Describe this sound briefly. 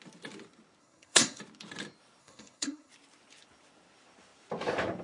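Scattered handling noises.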